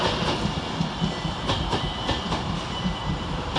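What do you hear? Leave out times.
An electric Class 390 Pendolino passing close by, its wheels clicking over rail joints.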